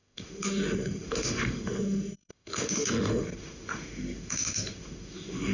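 Computer keyboard typing heard through a video-call microphone: about four short bursts of three or four quick key clicks, over a low hum and background noise. The sound cuts in abruptly after a moment of dead silence.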